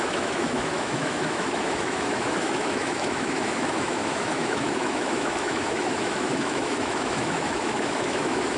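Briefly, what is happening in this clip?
Shallow rocky stream rushing over and around boulders in small rapids, a steady, unbroken wash of water.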